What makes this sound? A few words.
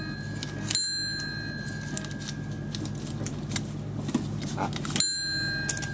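ticket dispenser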